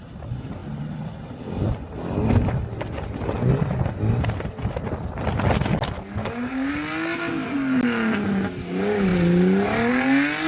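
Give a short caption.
Suzuki Samurai 4x4 engine labouring up a muddy bank, with wind buffeting the microphone.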